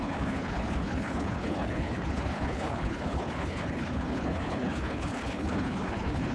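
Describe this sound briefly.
A long freight train of tank wagons rolling past, its steel wheels clattering steadily on the rails.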